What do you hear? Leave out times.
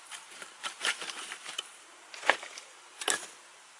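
Dry dead sticks and branches knocking and clattering against each other as they are picked up and stacked by hand, with rustling of twigs and dry grass between the irregular sharp knocks.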